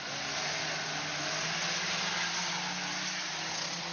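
Car engine running at steady high revs, its note drifting slightly upward, over a constant hiss of track noise.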